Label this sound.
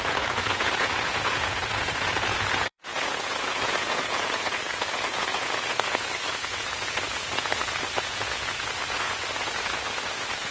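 rain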